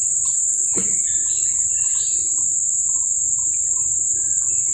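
Steady, high-pitched drone of a chorus of insects, with scattered short bird chirps and a faint single knock about a second in.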